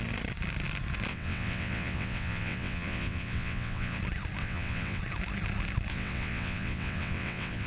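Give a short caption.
Motorcycle engines running at speed, revs rising and falling, over steady wind and road noise.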